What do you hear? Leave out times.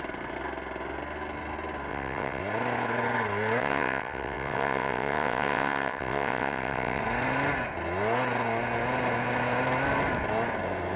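Racing kart's engine heard from on board, its revs climbing and dropping back again and again.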